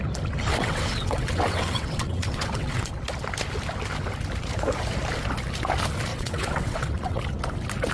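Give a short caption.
Water splashing and sloshing as a hooked fish thrashes at the surface while it is played on a rod, with irregular sharp splashes.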